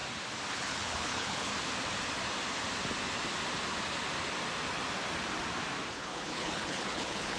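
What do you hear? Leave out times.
Steady rush of a waterfall, twin falls pouring into a deep pool.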